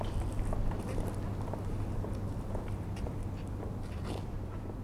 Berlin: Vermessungspunkt Friedel- / Pflügerstraße - Klangvermessung Kreuzkölln ::: 31.10.2013 ::: 23:56